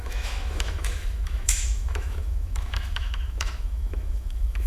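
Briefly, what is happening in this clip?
A steady low rumble, with scattered footsteps, knocks and creaks over it.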